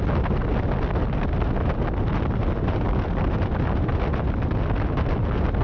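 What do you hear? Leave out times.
A steady, loud rush of propeller wash and wind buffeting a microphone mounted outside under a light high-wing aircraft, with the engine running at taxi power.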